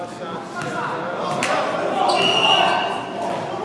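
Basketball bouncing on a hardwood gym floor, a few sharp smacks echoing in a large hall, over players' voices. A high steady tone rings for under a second about halfway through.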